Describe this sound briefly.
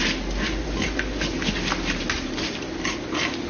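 Water spraying steadily from a hose onto a red sea bream on a plastic cutting board, with quick irregular scraping and rubbing strokes as its scales are taken off.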